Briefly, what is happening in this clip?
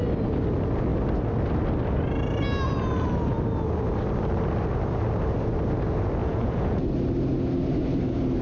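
Jet ski engine running at speed with a steady hum and rushing spray and wind.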